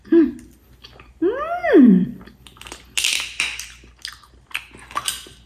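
Eating a sugar-dusted donut, with a long humming 'mmm' that rises and then falls in pitch about one and a half seconds in. About three seconds in, a soju bottle's screw cap is twisted open with a short crackle, followed by a few sharp clicks.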